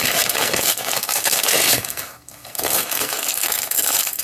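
Plastic packaging bag crinkling and rustling as it is handled and opened to take out a set of metal dies, with a brief lull a little past two seconds in.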